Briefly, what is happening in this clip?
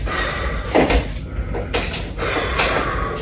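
A man's heavy breathing from the effort of pulling stiff resistance bands.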